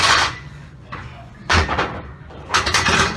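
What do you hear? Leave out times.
A man breathing hard after a long set with 100-pound dumbbells.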